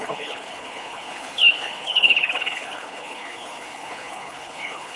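A wild bird calling: one sharp note sliding down in pitch, then about half a second later a fast run of about ten notes that step downward. A few fainter calls follow near the end.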